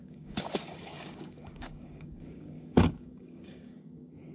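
Brief rustling handling sounds, then a single loud, sharp thump about three seconds in, as a caught largemouth bass is let go over the side of a small fishing boat.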